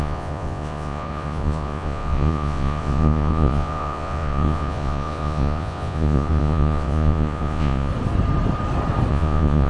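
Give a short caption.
Street traffic on a busy city street: a steady rumble of vehicles.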